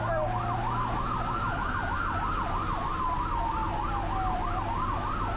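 Emergency vehicle siren heard from the responding rig: a fast yelp cycling about four times a second together with a slower wail that rises, falls and rises again, over a steady low engine and road hum.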